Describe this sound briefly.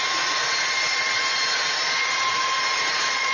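Small battery-powered handheld electrostatic sprayer running while misting disinfectant: a steady high-pitched whine over an even hiss.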